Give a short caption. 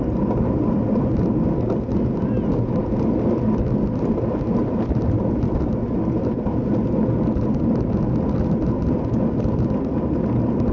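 Steady rush of wind on the microphone of a camera carried on a racing bicycle at speed, with tyre and road noise underneath and a faint steady whine.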